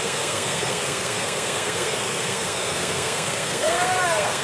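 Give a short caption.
Steady rush of a waterfall pouring into a river pool.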